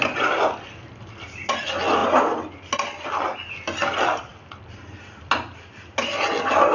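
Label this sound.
spatula stirring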